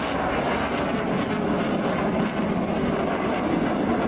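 Military jets' engines making a steady, loud rumbling roar as the aircraft fly overhead.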